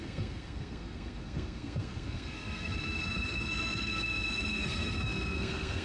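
ICE 4 electric high-speed train rolling slowly along the platform: a low rumble with irregular clunks from the wheels. About halfway through, a steady high whine from the train comes in.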